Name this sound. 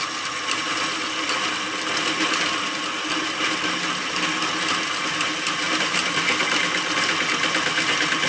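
drill press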